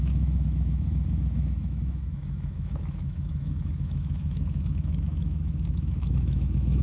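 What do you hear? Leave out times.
V8 engines of a 1970 Dodge Challenger T/A 340 Six Pak and a 1972 Plymouth 'Cuda running with a deep, steady rumble.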